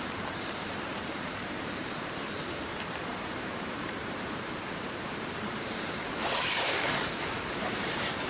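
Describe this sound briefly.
Hot water trickling in a thin stream from a camping cook pot onto a drip-bag coffee in a tumbler.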